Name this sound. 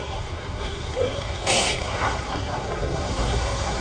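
ambulance siren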